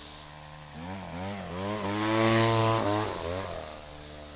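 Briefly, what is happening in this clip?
Gas-powered string trimmer (weedwacker) idling.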